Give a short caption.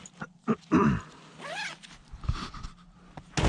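Nylon tent and gear rustling as things are handled and packed, with a zipper pulled in quick runs.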